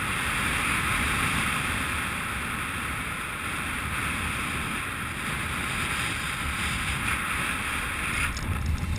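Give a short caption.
Air rushing over a GoPro carried in paraglider flight.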